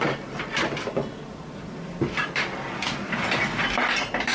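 Plastic knocks, clicks and rustling of power-supply cables and their connectors being pushed into motherboard sockets inside a PC case, with a handful of sharp knocks scattered through, the loudest about four seconds in.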